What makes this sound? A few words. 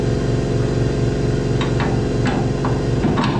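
wrench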